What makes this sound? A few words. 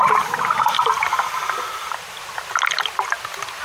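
water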